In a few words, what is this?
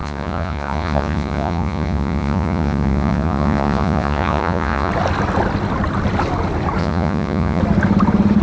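boat engine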